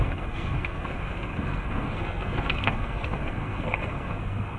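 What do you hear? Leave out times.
Land Rover Defender driving slowly on a muddy track, heard from inside the cab: a steady low engine and drivetrain rumble under a hiss like rain.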